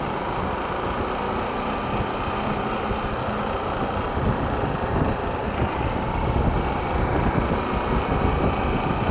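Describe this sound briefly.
Motorcycle engine running while being ridden, its pitch rising and falling with the throttle.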